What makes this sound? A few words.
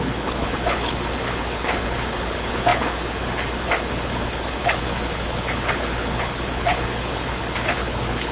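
clock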